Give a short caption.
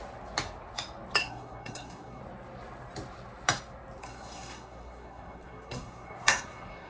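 Hands mixing a rice casserole mixture in a glass mixing bowl, with scattered sharp clinks against the glass.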